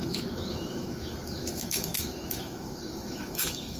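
Eating cooked crab by hand: a few separate faint clicks and crackles as the shell is picked apart and the meat is eaten, over a steady low background hiss.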